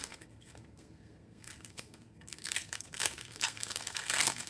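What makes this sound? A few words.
card pack wrapper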